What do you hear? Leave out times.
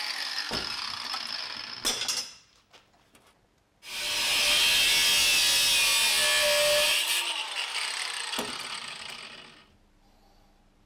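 Angle grinder cutting steel, throwing sparks.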